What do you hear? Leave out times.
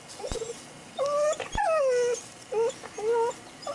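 Dog whining in a run of short, high whimpers that rise and fall in pitch.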